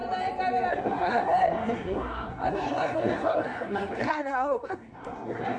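Several adults talking at once: loud, overlapping group chatter with no single clear voice, briefly quieter about five seconds in.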